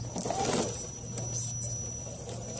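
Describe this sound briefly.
Axial SCX10 II scale rock crawler's 35-turn brushed motor and geartrain whirring at crawl speed, with scattered clicks and knocks as its tyres and chassis climb over rock.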